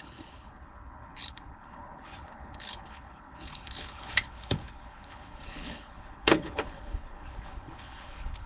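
Metal hand tools and parts clinking and knocking as they are handled: scattered sharp clicks, the loudest about six and a half seconds in.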